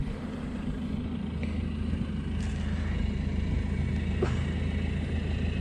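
Ford Ranger pickup's engine idling steadily, with a short knock just after the start and a faint tick about four seconds in.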